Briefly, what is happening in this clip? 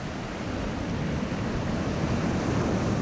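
Ocean surf breaking and washing up the beach.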